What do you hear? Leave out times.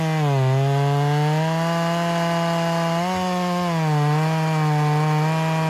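Two-stroke chainsaw cutting through a large white oak log at full throttle. The engine note sags each time the chain bogs under load and climbs again when the cut eases, several times over.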